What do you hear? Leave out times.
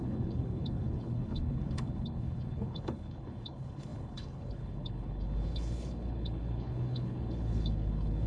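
Car cabin noise: engine and tyre rumble.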